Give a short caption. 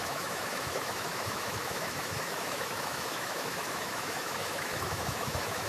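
Stream water running steadily.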